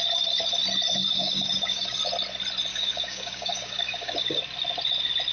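Band sawmill running with a steady high whine as its blade cuts a squared timber, with a high hiss that stops about three and a half seconds in.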